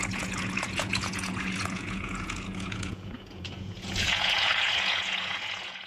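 Water pouring into a plastic bowl of soaking chana dal, splashing among the split chickpeas. About three and a half seconds in, a louder stream from a sink tap runs into the bowl as the dal is rinsed, then the sound cuts off suddenly near the end.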